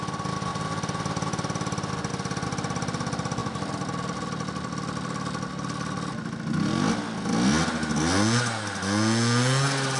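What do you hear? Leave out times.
Motor scooter engine, exhausting through a chrome aftermarket silencer, revved up and down repeatedly with the rear wheel spinning free on its stand.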